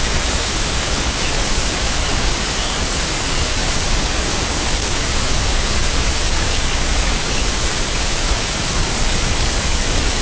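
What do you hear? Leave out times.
Loud, steady hiss of static from a nest camera's microphone, with faint short high chirps now and then.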